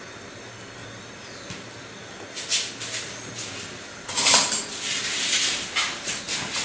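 Metal spoon scraping and knocking against a plastic tub while mashing bread soaked in hot water, a run of short scrapes from about halfway in.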